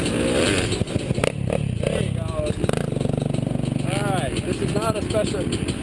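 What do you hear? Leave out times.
Dirt bike engine idling steadily.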